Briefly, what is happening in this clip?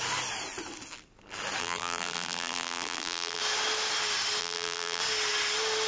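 Cordless drill with a spot-weld drill bit drilling out a spot weld in sheet steel. After a short noisy burst.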